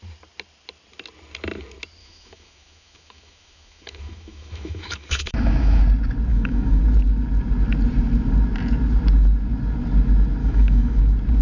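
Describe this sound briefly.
Wind buffeting and road rumble on the microphone of a bicycle-mounted camera while riding.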